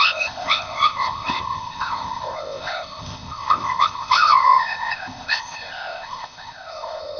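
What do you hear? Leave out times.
Seven-week-old Brittany puppies whining and yelping in high, sliding cries that come in bursts with short pauses, several overlapping at times.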